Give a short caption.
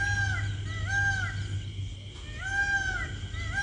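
Male green peafowl calling.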